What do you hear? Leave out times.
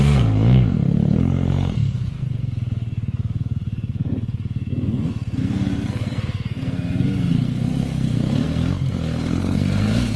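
Enduro dirt bikes, a KTM XC-W 125 two-stroke and an EXC-F 250 four-stroke, revving up and down as they ride a tight practice course. The engine pitch keeps rising and falling with throttle and gear changes.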